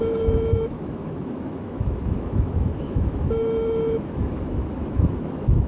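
Mobile phone ringback tone as an outgoing call rings: two steady beeps about three seconds apart, over a low background rumble.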